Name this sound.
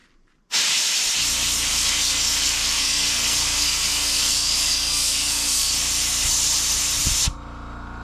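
airbrush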